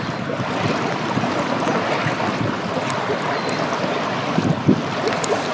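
Wood campfire burning, crackling and popping now and then, with one sharper pop about five seconds in, over a steady rush of running water.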